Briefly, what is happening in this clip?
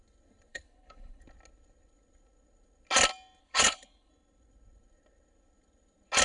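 Three sharp shots from a scoped gun.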